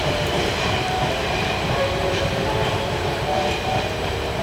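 Diesel railcars pulling away under power: a steady engine rumble with wheels running over the rail joints and points as the train crosses the station throat.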